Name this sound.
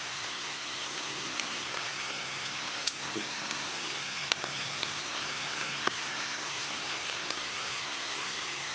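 rain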